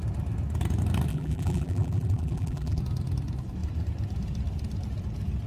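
Motorcycle engines running in a steady low rumble, briefly louder about half a second in.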